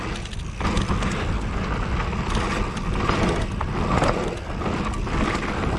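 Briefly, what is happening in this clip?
Mountain bike ridden fast down a dirt trail: wind buffeting the microphone over the steady rumble of tyres on the ground, with frequent knocks and rattles as the bike hits bumps.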